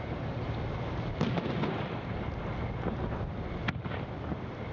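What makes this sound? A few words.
fireworks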